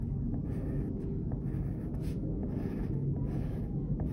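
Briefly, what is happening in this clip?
Pencil scratching on paper, tracing letters in short separate strokes.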